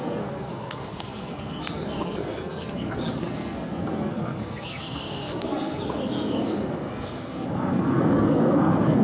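Birds chirping over a steady low outdoor rumble that grows louder near the end.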